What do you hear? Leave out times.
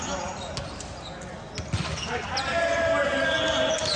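Volleyball rally in a large echoing gym: the sharp slap of hands and arms striking the volleyball, several hits spread through the rally, under players' voices calling out.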